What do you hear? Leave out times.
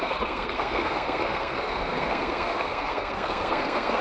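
Shallow creek riffle rushing and babbling steadily, loud and close to the microphone.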